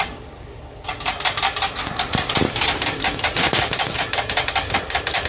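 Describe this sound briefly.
Pet rat drinking from a cage water bottle, its tongue working the sipper spout in a fast, steady run of clicks.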